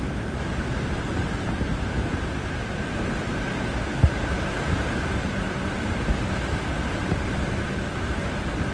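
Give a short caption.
Hurricane eyewall wind: a loud, steady rush buffeting the microphone.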